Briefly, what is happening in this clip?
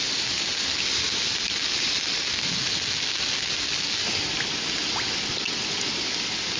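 Steady light rain falling, heard as an even hiss.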